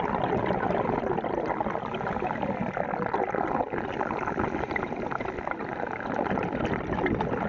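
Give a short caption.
Underwater rushing and bubbling of water and scuba exhaust bubbles against an underwater camera's housing during a drift dive.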